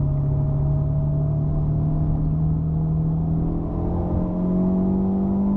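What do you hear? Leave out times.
Car engine heard from inside the cabin under hard track driving.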